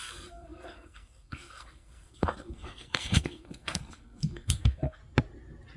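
Handling noise from a rolled diamond painting canvas with a plastic film cover being unrolled and pressed flat on a wooden table: scattered light clicks, taps and crinkles, bunched between about two and a half and five and a half seconds in.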